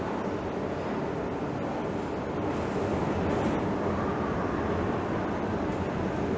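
Long station escalator running, its moving steps and drive making a steady mechanical noise, heard while riding it.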